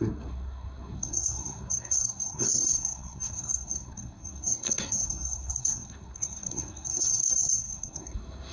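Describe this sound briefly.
A small bell jingling in short repeated bursts while a cat bats at a wand toy, with a few sharp knocks of paws and toy in between.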